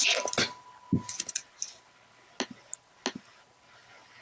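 A short noisy burst at the start, then a few faint, sharp clicks spaced well apart.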